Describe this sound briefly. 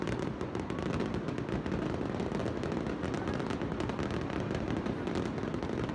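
Aerial fireworks shells bursting in a continuous rapid barrage, many sharp bangs overlapping with no pause between them.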